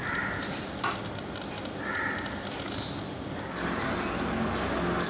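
Birds chirping: a series of short, high chirps about every second or so, with a few lower notes between them. A single light click comes a little over half a second in.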